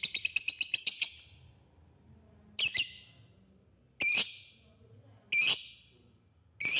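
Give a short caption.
Lovebird calling.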